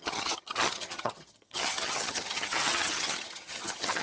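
Plastic parcel packaging crinkling and rustling as it is handled and pulled apart: a few short crinkles, then a longer continuous crinkle about two seconds in.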